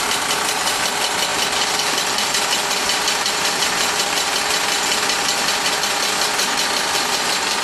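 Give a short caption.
Wilesco D141 toy steam engine running, its line shafting, belts and tin workman figures clattering in a dense, fast, steady mechanical rattle that sounds like a small workshop.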